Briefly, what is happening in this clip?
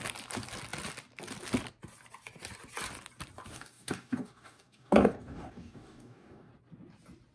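Cardboard packaging and plastic bags being handled during an unboxing: irregular rustling and crinkling with light knocks and scrapes of cardboard.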